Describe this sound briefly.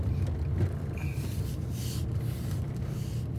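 Car driving on a snow-covered road: a steady low rumble of engine and tyres.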